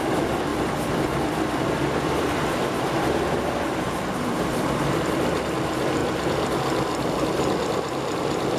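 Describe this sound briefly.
Homebuilt straight-sixteen-cylinder engine running steadily at idle.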